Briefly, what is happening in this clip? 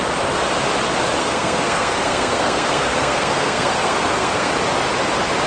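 Mountain creek rushing over boulders in small cascades: a steady, loud rush of tumbling water.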